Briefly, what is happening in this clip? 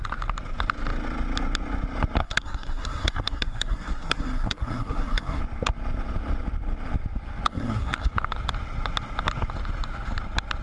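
Dirt bike engine running hard and revving as it climbs a rocky trail, with the pitch swelling up and down several times. Many sharp clicks and knocks from stones and the rough ground mix in.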